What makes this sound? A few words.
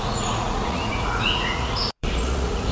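birds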